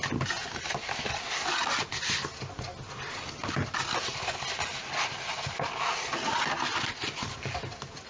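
Scored cardstock being folded and burnished with a bone folder: repeated papery swishes and scraping rubs, with a few sharp taps.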